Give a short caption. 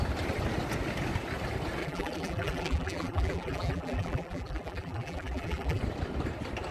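Sugar cane tramway train passing.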